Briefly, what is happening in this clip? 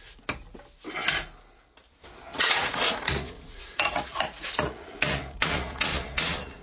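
Hammer striking a bronze steam-boiler clack valve clamped in a vise: runs of quick, ringing metal-on-metal blows with short pauses between them, as a seized part is knocked to free it.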